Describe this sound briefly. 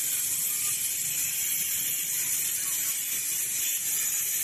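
Gas brazing torch flame hissing steadily while copper refrigerant pipes are brazed onto a refrigerator compressor.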